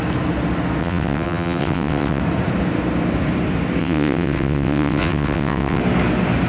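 A steady low rumble, with a few faint rustles and taps as a cardboard box and plastic-wrapped wooden kit panels are handled.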